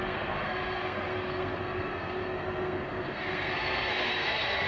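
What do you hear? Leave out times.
Jet engines of an ANA Boeing 767-300ER airliner running steadily with a whine.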